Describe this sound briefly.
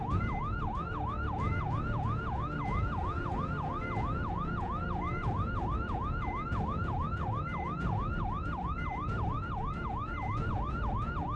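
Emergency vehicle siren. It makes one slow rising-and-falling wail.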